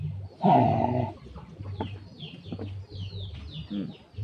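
Chickens clucking, short calls over and over, with one louder, longer animal call a little over half a second in.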